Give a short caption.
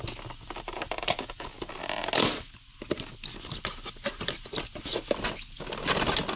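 A small cardboard box and a clear plastic clamshell holding a CPU heatsink being handled and opened: irregular rustling, scraping and crinkling with scattered clicks.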